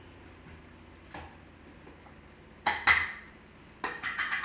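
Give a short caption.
Kitchen utensils and dishes clinking at the counter.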